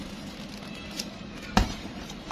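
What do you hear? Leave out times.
Bundles of crisp new banknotes being handled: paper rustling and crinkling, with a handful of short, sharp taps as the bundles are moved and set down.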